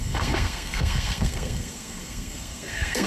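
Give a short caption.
Wind buffeting the microphone, with a scatter of sharp knocks and clicks from fishing tackle being handled on a boat deck.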